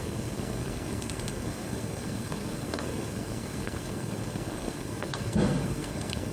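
A few scattered clicks from a laptop keyboard and mouse, with a quick group of three early on and a louder click with a soft thump past the middle, over a steady low room hum.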